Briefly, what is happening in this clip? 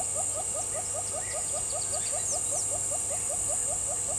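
African bush chorus at a waterhole.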